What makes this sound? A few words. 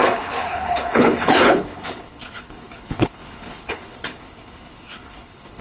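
bandsaw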